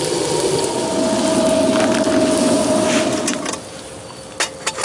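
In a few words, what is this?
frying food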